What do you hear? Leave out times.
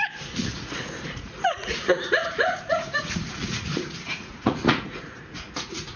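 Young dogs playing.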